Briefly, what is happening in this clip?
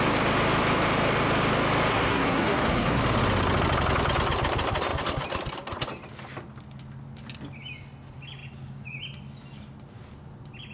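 Kohler Courage lawn-tractor engine running steadily on a short test run after a valve clearance adjustment.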